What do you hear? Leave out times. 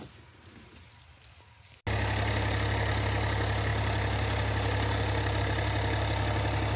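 Powertrac Euro 50 tractor's diesel engine running steadily under load, pulling a rotavator through the soil, with a strong low drone.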